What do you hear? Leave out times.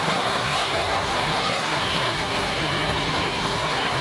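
Turbofan engines of large military jets taxiing: a steady jet rush with high whining tones.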